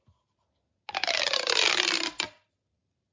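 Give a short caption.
Fidget toys handled close up: several bursts of crackly, crinkly squeezing.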